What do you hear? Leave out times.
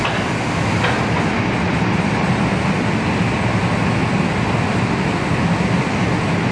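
Steady machinery noise of a car factory's paint-shop conveyor line: an even rush over a low hum.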